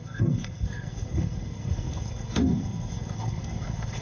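Small screwdriver prying at the plastic latch of a wiring-harness connector on an excavator's engine control module: a few light clicks and two dull knocks about two seconds apart.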